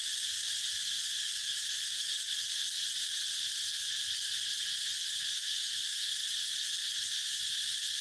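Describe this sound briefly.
Cicadas singing: a loud, steady, shrill buzzing drone that never breaks.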